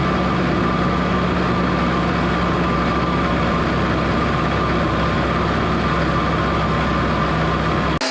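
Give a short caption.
Case IH tractor engine running steadily under load while mowing grass, a constant drone.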